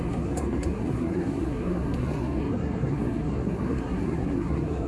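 Steady cabin noise of an Airbus A320neo in flight: an even, low roar of engines and airflow. A few light clicks from a plastic food tub being handled come in the first second and again around two seconds in.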